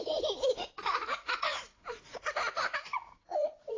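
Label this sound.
laughter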